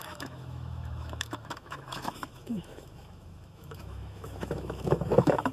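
Crinkling and clicking of a plastic blister pack and cardboard packaging being handled, with a denser burst of rustling about four and a half seconds in.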